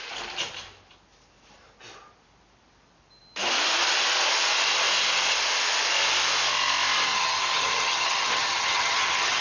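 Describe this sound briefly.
Corded jigsaw cutting a laminate flooring board in two runs.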